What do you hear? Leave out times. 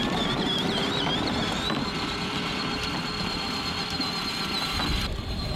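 Electric motors of a 24-volt Hollicy ride-on drift go-kart whining as it pulls away from a standing start.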